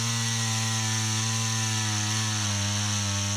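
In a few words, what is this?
chainsaw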